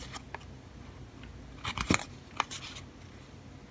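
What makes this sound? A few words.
paper handling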